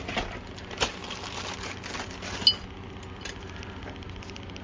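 Alligator-clip test leads being handled and clipped onto an angle grinder's switch terminals: light clicks and rattles, with two sharper clicks about one and two and a half seconds in, the second with a brief metallic ring.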